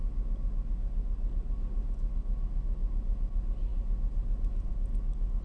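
Steady low machinery hum with a fast, even pulse in its loudness and no distinct events.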